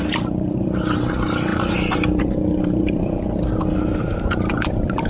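A steady low mechanical hum, with a few light clicks near the end.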